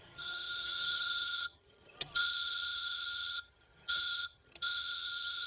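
Pipe whistle blowing four blasts, long, long, short, long, each a steady high tone with a breathy hiss over it: the pattern of a railroad grade-crossing whistle signal.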